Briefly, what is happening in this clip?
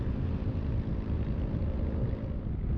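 Motorcycle cruising at steady highway speed: a steady engine drone under heavy wind rush over the microphone.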